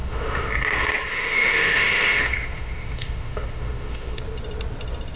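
A hit drawn from a vape atomizer with dual stainless steel coils fired at 70 watts: a few clicks about a second in, then about a second of airy hissing as the vapor is pulled through, followed by a quiet exhale.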